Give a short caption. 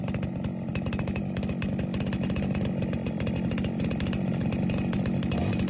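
Two-stroke chainsaw running at speed as it cuts into the base of a standing teak trunk.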